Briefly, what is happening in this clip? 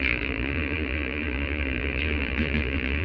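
Inside an LVS-86 tram car: a steady electrical hum over a low rumble.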